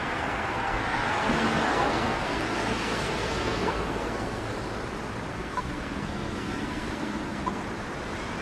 Corner of Alexandra Parade and Nicholson St - Part 4 of peculiar places exhibition by Urban Initiatives; landscape architects and urban design consultants
urban initiatives, landscape architecture, peculiar places
19 August 2010, 09:39